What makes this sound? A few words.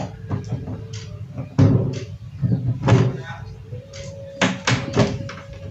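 rooster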